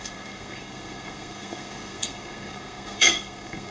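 A fork tapping and scraping lightly on a dinner plate, with one sharp, loud clink about three seconds in.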